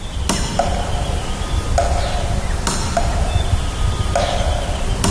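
About seven sharp clicks at uneven intervals, several followed by a short ringing note, over a low rumble.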